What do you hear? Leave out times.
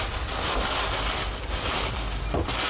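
Paper rustling and crinkling as craft paper, likely tissue, is handled, with scattered small taps and clicks.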